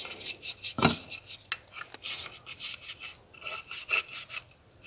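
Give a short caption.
Small stiff brush scrubbing and dabbing thick naval jelly rust remover onto rusty lantern metal parts: quiet, irregular scratchy strokes, with a couple of soft knocks.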